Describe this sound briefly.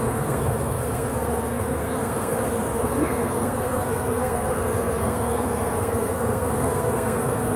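Honeybees buzzing around an open hive in a steady, continuous hum, with a few faint knocks of wooden hive frames being handled.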